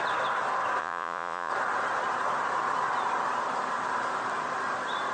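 African wild dogs twittering: brief, faint high chirps in quick little runs, once at the start and again about five seconds in, over a steady hiss.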